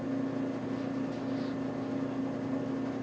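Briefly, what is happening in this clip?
A steady low hum with a faint hiss behind it, holding one even pitch without change.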